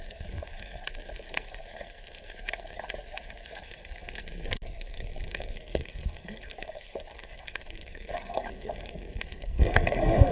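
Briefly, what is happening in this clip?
Muffled underwater sound of water moving around the camera, with bubbling and gurgling now and then.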